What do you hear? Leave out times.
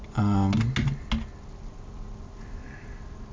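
Typing on a computer keyboard in short bursts.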